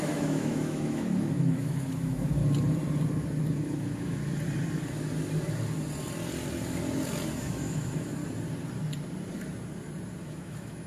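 Road traffic going by: steady engine noise from passing vehicles, gradually fading over the last few seconds.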